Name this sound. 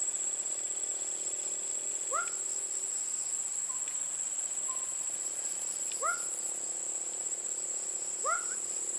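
insect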